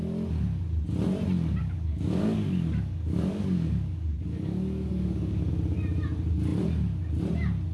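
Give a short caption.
Suzuki Satria F150 single-cylinder four-stroke engine, bored up to 200cc, revved through a freshly fitted aftermarket racing exhaust.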